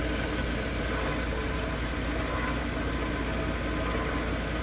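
Multi-wheel lapidary cabbing machine running steadily: its electric motor hum and spinning grinding wheels, with no stone held against them.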